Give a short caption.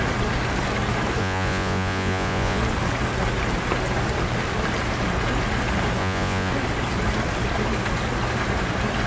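Steady recorded rain, an even, unbroken patter with no pauses, used as the background track of a subliminal audio. A faint steady high tone and a low hum run beneath it.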